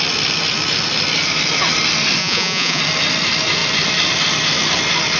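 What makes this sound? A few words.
electric motor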